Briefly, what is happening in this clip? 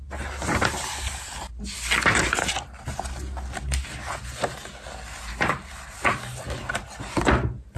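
Paperback study books handled on a desk: paper rustling as pages are turned, covers scraping against each other, and a few dull knocks as books are set down.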